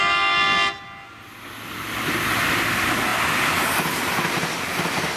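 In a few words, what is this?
train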